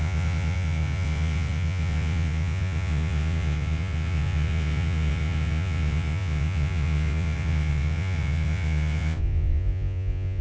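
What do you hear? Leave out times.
Air-cooled Volkswagen Beetle flat-four engine running steadily while the car is driven, a steady low drone.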